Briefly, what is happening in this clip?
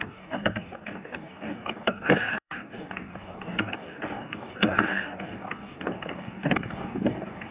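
Drain inspection camera's push rod being fed off its reel and along a drain pipe: a continuous clatter of irregular clicks and rattles.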